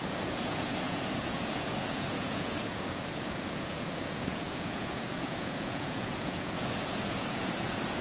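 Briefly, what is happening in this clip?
Steady rush of water tumbling over a series of small rock cascades.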